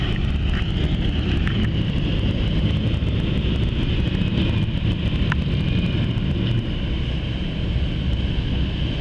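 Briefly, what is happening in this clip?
Thames Clipper river catamaran's engines running, a steady low rumble with churning water from the wake.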